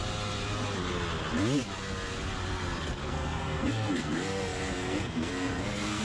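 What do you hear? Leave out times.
1999 Honda CR250R's 250 cc single-cylinder two-stroke engine running.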